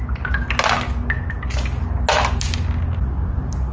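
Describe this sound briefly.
Wooden balls knocking and clattering as they roll down a wooden slope and drop into the plastic bed of a toy pickup truck among other balls.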